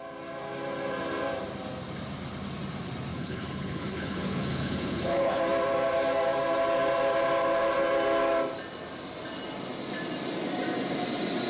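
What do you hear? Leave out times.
Norfolk Southern diesel locomotive's chord air horn sounding four blasts as it leads a freight train past.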